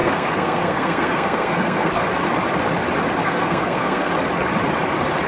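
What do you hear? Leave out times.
Shallow rocky stream flowing over and around boulders: a steady rushing of water.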